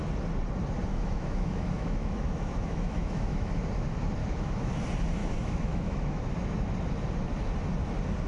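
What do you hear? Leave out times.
Steady rush of floodwater pouring through a dam's open spillway gates and crashing into churning water below.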